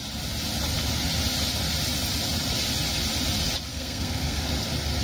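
Green beans and meatball slices sizzling in a hot wok during a stir-fry, a steady hiss that drops a little about four seconds in, over a low steady hum.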